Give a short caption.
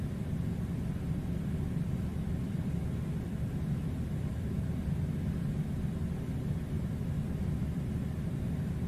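Air conditioner running with a steady low rumble that does not change.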